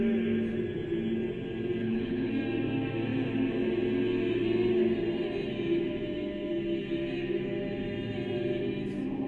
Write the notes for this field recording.
[Zoom H4n Pro] Kyrie Eleison, exhibit about polyphony in the museum.